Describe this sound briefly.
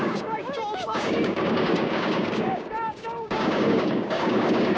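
Rapid, sustained machine-gun fire from a film soundtrack, with men yelling over it.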